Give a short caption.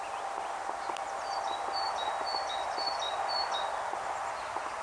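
A small songbird sings two short runs of repeated chirps, with two sharp clicks.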